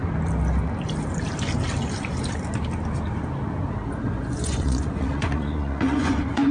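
Water pouring from a plastic watering can, trickling and dripping onto potting soil in planter boxes. A few sharp knocks fall near the end, the loudest about six and a half seconds in.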